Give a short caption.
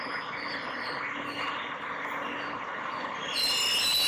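Inside a moving R160 New York City subway car.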